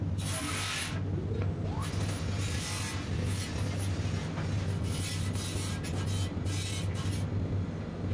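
Hand-tool workshop noise: several irregular bursts of rasping, rubbing strokes, the loudest about half a second in, with faint clicks near the end, over a steady low hum.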